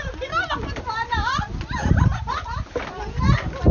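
High-pitched voices, which sound like children, chattering and calling out. There is a dull low thump about two seconds in and a louder one just before the end.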